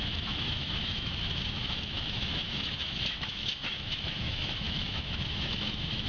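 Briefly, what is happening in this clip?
Freight wagons rolling past close by: a steady rumble of wheels on rail with a continuous high hiss over it.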